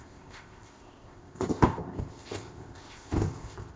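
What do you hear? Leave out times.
Large plastic pirate ship prop being handled and fitted together: irregular clusters of knocks, bumps and scraping as the hull halves are pushed and squeezed into place. A faint steady hum runs underneath.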